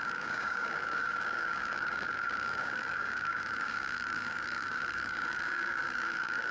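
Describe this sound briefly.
Honda VTX 1800 cruiser's V-twin engine running on a road ride, heard from a camera mounted on the bike, under a steady high-pitched whine.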